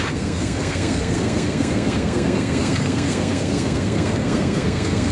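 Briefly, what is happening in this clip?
A freight train of steel gondola cars rolling past, with a loud, steady noise of wheels running over the rails.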